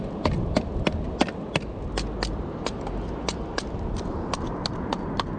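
Machete chopping wooden sticks for a makeshift grill: a run of sharp knocks, about three a second.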